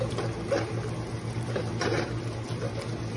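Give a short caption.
Wooden spoon stirring sautéed water spinach in a stainless steel pot.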